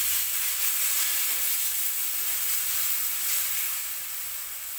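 Hot onion-tomato masala frying in ghee in a kadhai, sizzling and hissing loudly as water is poured onto it and turns to steam. The hiss eases off about four seconds in.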